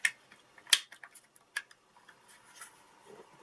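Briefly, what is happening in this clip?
Irregular small clicks and taps of plastic parts being handled: the plastic gears and black gearbox housing of a toy robot being fitted and pressed together.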